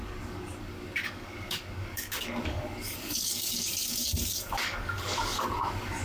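A few light clicks as an eggshell is broken apart, then a kitchen tap runs briefly into a stainless steel sink for about a second and a half, near the middle.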